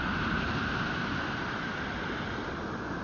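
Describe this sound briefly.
Stormy sea surf breaking and washing up a pebble beach, a continuous heavy rush of water, with wind buffeting the microphone.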